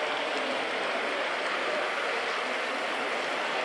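Steady crowd hubbub of visitors milling around an exhibition: an even mix of indistinct voices and movement with no single event standing out.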